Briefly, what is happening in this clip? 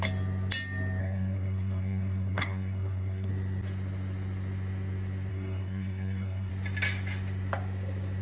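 A wooden spoon knocking and scraping against a metal pot while stirring onions in oil, with a dozen or so scattered clicks, some leaving a brief ring. A steady low hum runs underneath.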